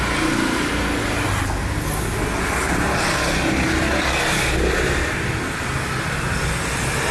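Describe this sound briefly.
Street traffic: motor scooters and cars passing close by on a narrow street, their small engines rising and fading in turn over a steady background rumble.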